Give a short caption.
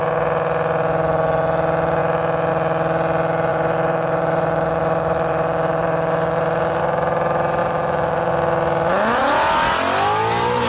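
Supercharged Ford Coyote 5.0 V8 in an S550 Mustang at the drag strip starting line: a rough, rumbling idle.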